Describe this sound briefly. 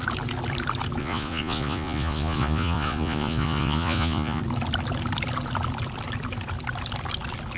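Water trickling and spattering under a thin sheet of ice over rock, a steady run of fine drips and gurgles.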